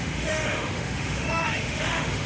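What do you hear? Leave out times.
Children shouting and squealing in short rising-and-falling cries, over the steady low hum of the inflatable's electric air blower.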